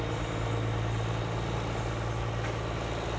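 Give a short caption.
Engine of a lowered custom medium-duty truck running at a steady, even pitch as it rolls slowly by, with no revving.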